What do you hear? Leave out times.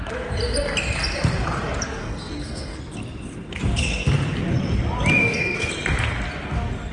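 Indistinct voices echoing around a large indoor gym, broken by several sharp smacks of a volleyball being hit and a few short high squeaks.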